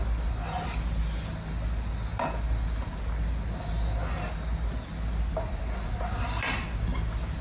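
Stainless steel ladle skimming foam off a pot of boiling meatball soup: soft bubbling and sloshing of the broth, with a few sharp clicks of the ladle against the pot, the loudest about six and a half seconds in.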